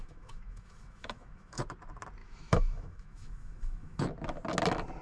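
Small clicks, clinks and knocks of camp cooking gear being handled: a canister camp stove's insulated cook cup lifted and things set down on a table, with a louder knock about two and a half seconds in.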